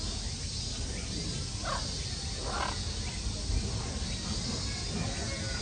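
Steady high-pitched insect chorus, with two brief faint calls about one and a half and two and a half seconds in.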